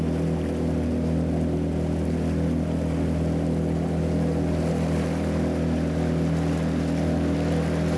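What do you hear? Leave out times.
A small boat's motor running at a steady speed, an unchanging hum with no rise or fall in pitch.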